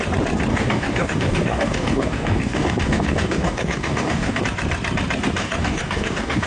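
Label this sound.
tractor engine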